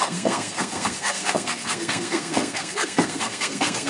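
Handling noise: a camera's microphone rubbing and scraping against a person's clothing, making an irregular run of crackly scratches.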